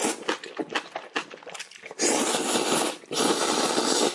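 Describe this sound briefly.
A person eating instant ramen noodles close to the microphone: three long, loud slurps of noodles.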